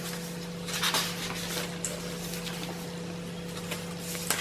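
Pages and tags of a handmade paper junk journal being turned by hand, with soft paper rustles about a second in and again near the end, over a steady low hum.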